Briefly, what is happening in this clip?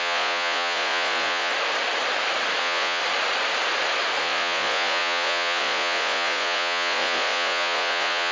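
Steady hiss of ocean surf breaking and washing onto a sandy beach, an even noise with no distinct crashes.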